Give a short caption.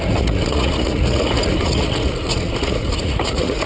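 Kona Stinky Dee-lux mountain bike rattling and clattering down a rough dirt singletrack, with tyres rumbling over the trail and wind buffeting the helmet camera's microphone at speed. Sharp knocks come throughout.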